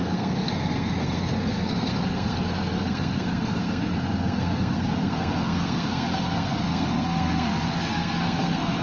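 Rice combine harvester's engine running steadily while it harvests, a steady low hum.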